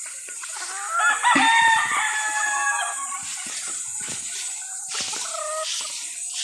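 A rooster crows once, a long drawn-out crow starting about a second in and lasting nearly two seconds. Other chickens cluck in short calls around it.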